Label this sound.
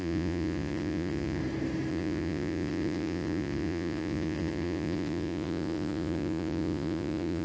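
tractor engine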